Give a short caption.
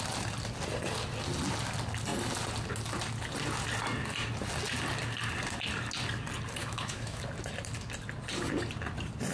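Eating sounds from fried chicken eaten by hand in disposable plastic gloves: scattered bites, chewing and glove crinkles, over a faint steady low hum.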